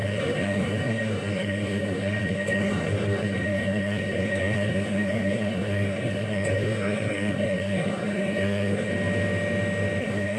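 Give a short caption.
Steady hum of running machinery.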